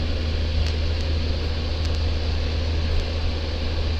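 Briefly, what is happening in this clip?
Cabin noise of a Socata TB10 Tobago in flight: its four-cylinder Lycoming engine and propeller droning steadily. A deep, constant hum lies under an even hiss.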